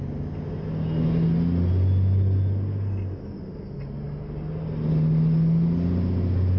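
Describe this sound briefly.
Diesel engines of Peterbilt 379 semi trucks pulling heavy loads, their note repeatedly climbing and dropping back as they work up through the gears. Loaded rigs pass close by.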